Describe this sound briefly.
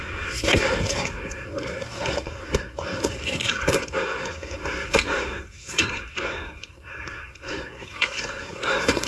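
Footsteps on loose rock: stones clattering and knocking irregularly underfoot, with dry brush scraping past and hard breathing.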